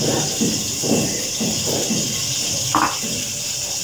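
Pressure cooker on a lit gas burner hissing steadily with steam as it builds pressure. Irregular low fluttering runs under the hiss, and there is a short clink about three seconds in.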